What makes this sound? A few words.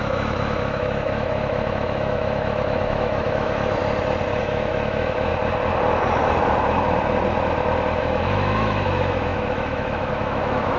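motorcycle engine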